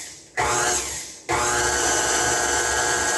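Electric stand mixer beating cake batter. The motor runs down to a stop, is pulsed on briefly about half a second in, then is switched on again and runs steadily. The short first pulse keeps the batter from splashing out of the bowl before the mixer is left running.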